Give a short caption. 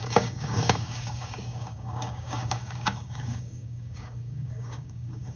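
Paper pages of a picture book being turned and handled.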